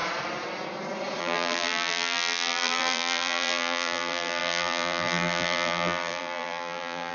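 JetCat P140RX model jet turbine running in flight on an RC IAI Lavi, heard from the ground as it passes: a steady rush with a thin high whine. It swells loudest about one and a half to two and a half seconds in, then eases off, and the whine drifts slightly lower in pitch.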